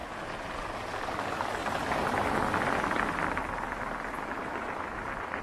Sound effects > Vehicles
Car driving downhill on marble paved road
A car can be heard driving downhill on a marble-paved road. The resulting sound is distinct from that of an asphalt-paved road, as one can clearly hear clearly the "cobblestone" effect of the marble surfaces.
marble, vehicle, driving, paved, road, car